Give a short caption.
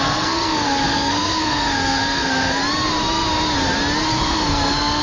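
Brushless motors and ducted propellers of a GEPRC CineLog35 cinewhoop FPV drone whining in flight, the pitch wavering up and down with throttle changes over a steady hiss.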